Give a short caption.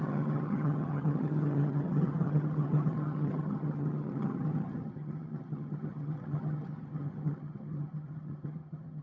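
Steady rushing rumble of a Space Shuttle solid rocket booster in powered flight, heard from the booster's own onboard camera.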